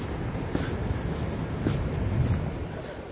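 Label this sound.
footsteps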